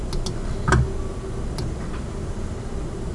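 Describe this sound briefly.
Scattered light clicks of a computer mouse and keyboard while drawing with a graphics program's pen tool, with a few soft low knocks and a faint steady hum underneath.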